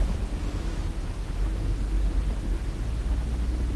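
Steady background hiss with a low hum underneath, and no distinct event.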